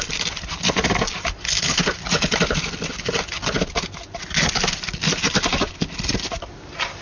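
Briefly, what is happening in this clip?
Knife cutting through crisp baked filo pastry rolls.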